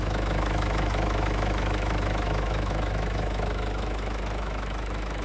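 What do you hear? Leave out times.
Hyundai Mighty truck's CRDi diesel engine idling steadily, heard close up with the cab tilted forward.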